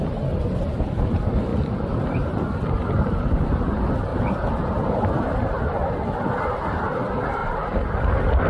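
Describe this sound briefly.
Fighter jet flying in on approach to land.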